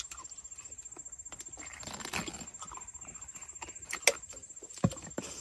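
Mouth noises of eating fried chicken: quiet chewing with a few sharp lip smacks and clicks.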